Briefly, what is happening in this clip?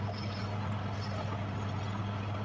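Wood lathe's electric motor running steadily with a low hum, with a few light clicks and taps over it.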